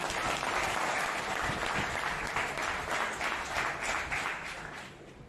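Audience applauding: many hands clapping, starting abruptly and dying away over the last second or so.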